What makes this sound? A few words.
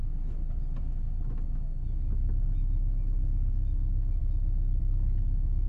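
boat engine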